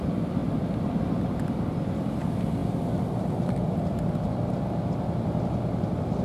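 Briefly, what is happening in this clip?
A steady low rumble with a faint hum in it.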